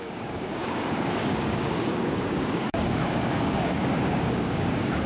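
Ocean surf breaking and washing up a sandy beach, a loud steady rush of water that swells about half a second in. The sound cuts out for an instant about two and a half seconds in.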